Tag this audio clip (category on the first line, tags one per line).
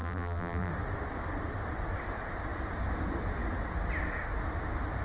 Soundscapes > Nature
meadow
raspberry-pi
soundscape
nature
phenological-recording